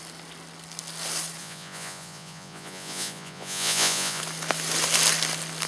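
Footsteps rustling and crunching through grass and leaf litter, with scattered small clicks. It grows louder about halfway through, over a steady low hum.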